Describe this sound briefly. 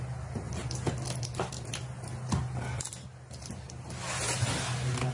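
Cardboard box being worked open by hand.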